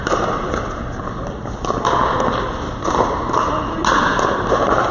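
Pickleball paddles hitting a plastic pickleball in a rally: a handful of sharp pocks at irregular intervals, ringing in a large indoor court hall.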